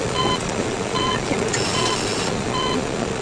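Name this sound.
medical monitor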